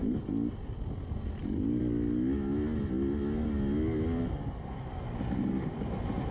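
Dirt bike engine revving up and down while riding a trail, with short bursts of throttle and one longer pull in the middle, over steady wind and tyre hiss.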